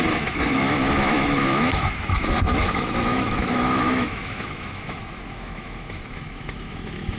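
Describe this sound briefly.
2008 Suzuki RM250's two-stroke single-cylinder engine revving up and down as the bike is ridden hard on a dirt trail.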